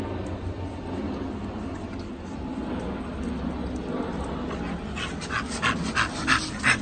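Pit bull panting quickly, short breaths at about four a second, in the last couple of seconds, over a steady low rumble.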